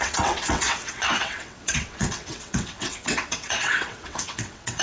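Metal fork scraping and clinking against a glass mixing bowl while stirring cream cheese and blueberries together, in short, uneven strokes about two a second.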